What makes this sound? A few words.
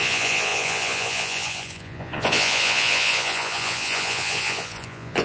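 power tool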